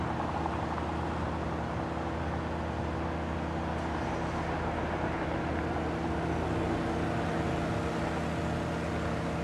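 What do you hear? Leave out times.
Audi road cars driving past at slow parade pace.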